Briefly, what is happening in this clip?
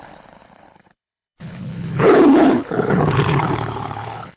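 A big cat roaring.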